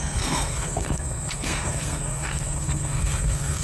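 Footsteps through grass and leafy undergrowth, a few scattered crackles, over a steady high insect drone.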